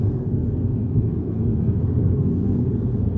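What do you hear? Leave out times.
Camper van on the move, heard from inside the cabin: a steady low engine and road rumble.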